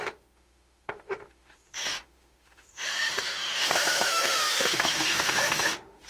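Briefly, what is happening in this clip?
Cordless drill driving a bugle-head screw into a wooden board. A few short clicks come first.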